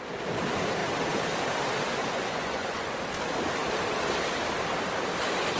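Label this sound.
rushing noise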